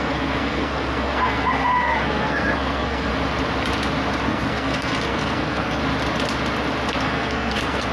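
A rooster crowing once, about a second in, over a steady background hum. A few faint clicks follow in the second half.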